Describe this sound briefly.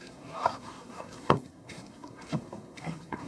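Kitchen utensils knocking and tapping irregularly, about eight sharp strikes with rubbing between them, alongside faint low voices.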